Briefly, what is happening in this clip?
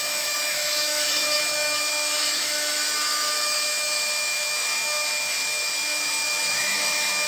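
1325 CNC router spindle carving a wooden door panel: a steady whine of several fixed tones over the rasp of the bit cutting wood.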